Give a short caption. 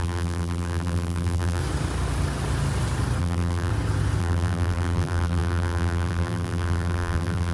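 A pickup truck's engine idling steadily, under an even hiss of rain.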